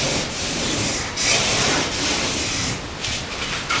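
Felt-tip marker drawn along a straightedge on kraft paper, a dry rubbing scratch in long strokes with brief breaks.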